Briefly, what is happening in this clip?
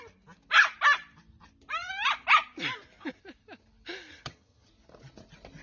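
Dachshund barking excitedly in play, short high-pitched barks coming in quick runs.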